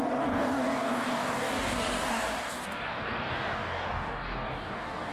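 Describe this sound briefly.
A car passing on the road.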